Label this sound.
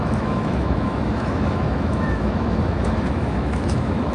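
crowd ambience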